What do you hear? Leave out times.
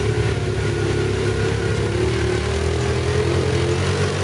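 Quad bike (ATV) engines running and revving as the quads ride through deep mud.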